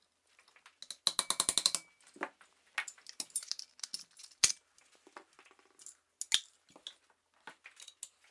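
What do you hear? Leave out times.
Metal parts of a Vityaz-SN submachine gun clicking and clinking as it is taken apart by hand and with a screwdriver.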